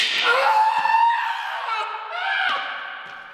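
A stretched rubber resistance band released so it snaps against a man's bare back with one sharp crack, followed at once by his long, wavering cry of pain.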